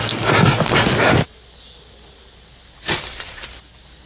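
Movement through forest undergrowth: a burst of rustling and snapping that cuts off suddenly, then one sharp swish about three seconds in.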